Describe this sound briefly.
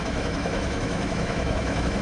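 Single-piston air compressor, driven by a 0.5 hp Crompton single-phase electric motor, running steadily as it pumps air into its 40-litre tank, with a fast, even pulsing from the piston.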